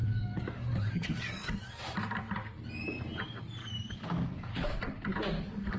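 A house door opening, then a string of footsteps and knocks as a plastic bucket is carried across a laminate floor.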